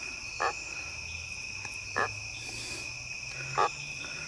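A frog calls three times in short croaks about every one and a half seconds over a steady high-pitched chorus of night insects such as crickets.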